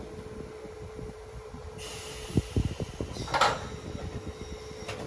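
Harz narrow-gauge steam locomotive 99 7239 standing on a turntable, with a steady whine throughout. Steam hisses for about a second and a half from about one and a half seconds in, then comes a short, louder burst; a few low knocks fall in between.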